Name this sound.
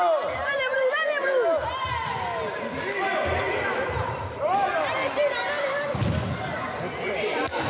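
crowd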